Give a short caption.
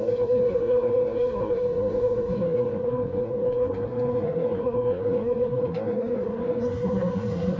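Passenger train running, heard from inside the carriage.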